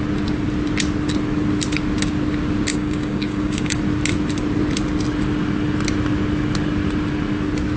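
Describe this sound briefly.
Light, irregular metallic clicks and ticks of a hook pick working the pins of a Thirard high-security euro cylinder under a tension wrench, as it is picked pin by pin. A faint steady low hum runs underneath.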